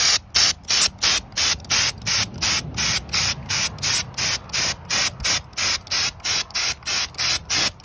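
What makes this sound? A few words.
spray gun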